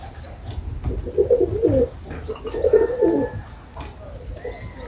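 A pigeon cooing faintly, two phrases of low wavering coos, about a second in and again near the middle.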